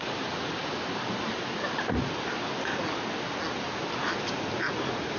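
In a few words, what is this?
gosling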